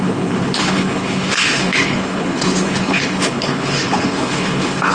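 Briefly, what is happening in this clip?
Scissors snipping lace and craft pieces being handled: four short, sharp clicks over a faint steady hum.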